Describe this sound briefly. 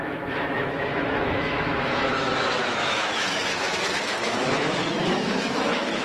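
Jet noise from a pair of BAC Strikemaster jet trainers' Rolls-Royce Viper turbojets, growing louder as they dive and come over.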